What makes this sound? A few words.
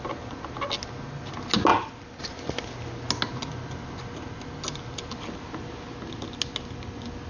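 snap ring pliers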